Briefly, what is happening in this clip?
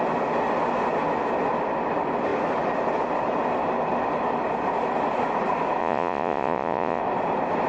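Shin-Keisei 200-series electric train with nose-suspended (tsurikake) traction motors running at a steady speed, heard from the leading car: a continuous drone of motors, gears and wheels on rail, with faint steady whine tones that neither rise nor fall.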